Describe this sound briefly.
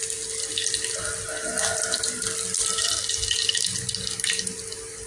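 Small catfish (cá chốt) frying in a pan of hot oil: a steady sizzle with frequent crackles and pops as the fish are turned and lifted out with chopsticks.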